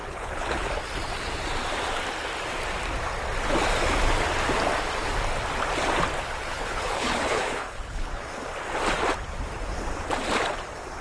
Klebark Wielki, Jezioro jesienne - waves on a lake 'Klebarskie'
Waves on a lake in a windy day of autumn.